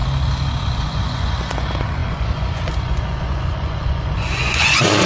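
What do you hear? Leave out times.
Cordless power driver driving a screw into the skiving machine's hinge plate.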